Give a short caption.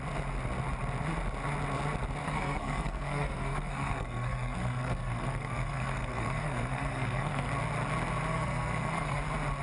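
Radio-controlled scale offshore racing catamaran running at speed on open water.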